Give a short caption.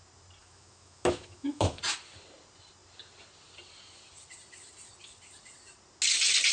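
Hands rolling small pieces of cornstarch and condensed-milk dough between the palms into balls.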